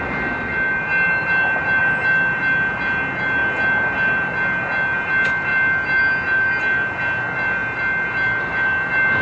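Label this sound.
crossing bell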